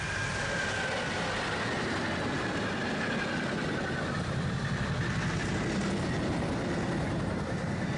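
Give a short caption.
Electric locomotive and a long train of double-deck car-transporter wagons passing close at speed: loud rolling wheel noise and rail clatter.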